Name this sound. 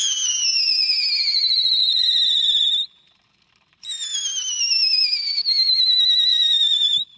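firework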